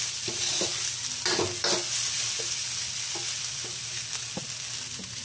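Fried rice sizzling steadily in a large aluminium wok while a spatula scrapes and knocks against the pan, with a couple of sharper clanks about a second and a half and one and a half seconds in and another near the end.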